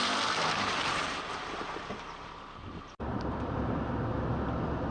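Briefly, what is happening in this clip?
Cabin noise inside a Renault Kangoo van driving on a rough country road: steady engine and road noise with a low drone.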